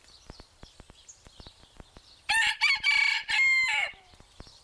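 A rooster crowing once: a cock-a-doodle-doo of about a second and a half, starting about two and a half seconds in and ending on a falling note.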